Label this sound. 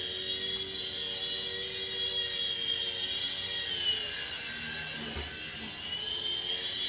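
RC helicopter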